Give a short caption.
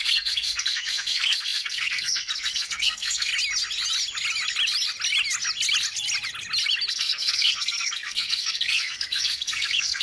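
Dense, continuous chorus of many small songbirds chirping and twittering over one another.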